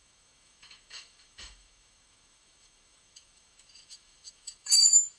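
Light clicks and knocks of someone moving about and handling tools at a car's wheel hub, then a short, loud clatter near the end.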